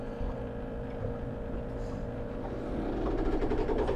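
Steady machinery hum in a boat's engine room, with a constant whine over a low rumble. It grows louder and rattlier about three seconds in.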